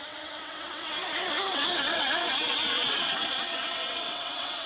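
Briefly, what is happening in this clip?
Several radio-controlled racing hydroplanes running flat out, a high-pitched engine whine with several pitches wavering at once.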